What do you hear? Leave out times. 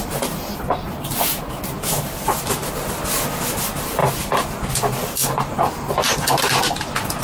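A shirt being handled on a wooden hanger.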